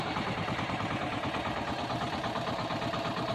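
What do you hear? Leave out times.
The small inboard engine of an outrigger fishing boat runs loudly at speed.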